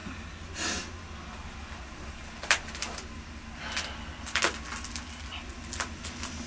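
Soft rustles and a few sharp clicks as hands tear and handle large dry flatbreads (naan) during a meal, over a low steady hum.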